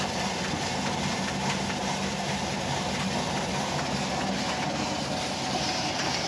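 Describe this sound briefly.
Belt-driven masala and flour grinding mills running off an electric motor: a steady mechanical din of motor hum, whirring flat belts and pulleys, and the grinders turning.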